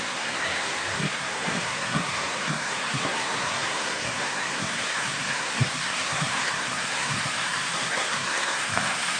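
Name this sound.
running water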